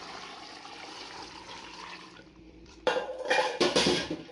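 Water poured from a metal jug into an aluminium pot of cubed pumpkin, splashing steadily for about two and a half seconds. Around two and a half seconds in come louder knocks and clatter of metal cookware being handled.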